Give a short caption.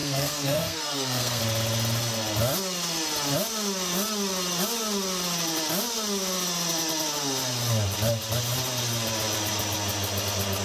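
Pavesi two-stroke go-kart engine, freshly started, being revved: its pitch climbs and drops back again and again.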